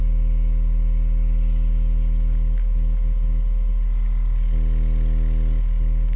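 A 6.5-inch Ground Zero subwoofer in a modified Fiat Punto factory ported box plays a steady 40 Hz sine test tone: a deep, unbroken low hum with overtones. The tone is the first step of a frequency sweep used to find the box's port tuning frequency by watching how far the cone moves. A brief knock comes at the very end.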